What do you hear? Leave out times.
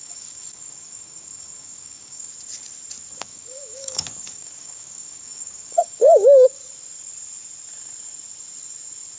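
Sulawesi black pigeon (Turacoena manadensis) calling in low hooting notes.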